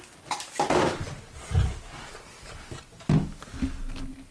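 Handling noises at a workbench: several separate knocks and thumps of hard plastic cordless tools being picked up and set down. The loudest come about half a second in and about three seconds in.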